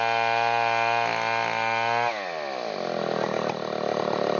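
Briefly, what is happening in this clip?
Two-stroke chainsaw running at high revs under load, ripping lengthwise through a large bayur log.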